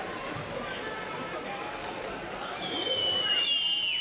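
Murmur of a basketball-hall crowd during a stoppage for free throws. About three seconds in, a long, high whistle starts and drops in pitch near the end.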